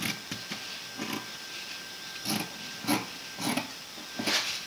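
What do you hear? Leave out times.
Scotch-brand scissors cutting through fabric: a string of faint, irregular snips, about a dozen, as the blades close through the cloth.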